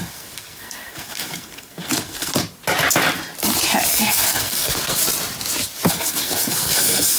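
Cardboard shipping box being opened by hand: its top flaps scraping and rustling against each other, with a few sharp knocks, starting about two seconds in.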